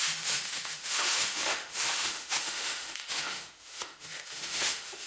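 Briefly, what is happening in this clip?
Plastic bubble wrap crinkling and crackling in irregular bursts as it is pulled and unwound from a wrapped vase.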